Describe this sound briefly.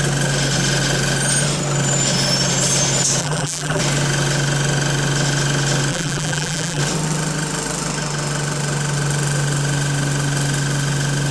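Bus diesel engine idling steadily, heard from inside the passenger cabin, with its exhaust burst.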